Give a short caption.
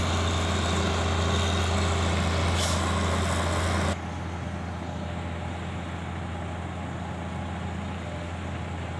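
Heavy diesel engines of a dump truck and a wheeled excavator running steadily at a loading site, with three short hisses of air.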